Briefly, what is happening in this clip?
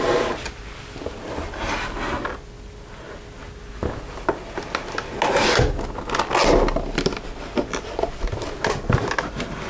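A cardboard product box handled and opened with leather-gloved hands: rubbing and scraping of card, with scattered sharp taps and knocks as it is turned over, set down and its flaps and inner tray worked.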